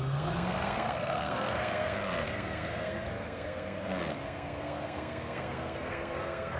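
Two sports cars launching side by side from a standing start under full throttle. The engines climb steeply in pitch, with upshifts about two and four seconds in, and then keep pulling as the cars speed away down the runway.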